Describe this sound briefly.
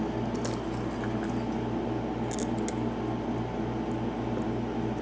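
Scattered small metal clicks and scrapes as a brass pin tumbler lock cylinder is taken apart by hand with a tool, its plug being worked out of the housing, over a steady low hum.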